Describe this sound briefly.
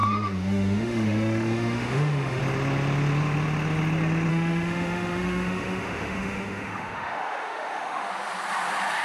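Suzuki Swift rally car's engine revving hard through bends, its pitch climbing and dropping with throttle and gear changes, with tyres squealing.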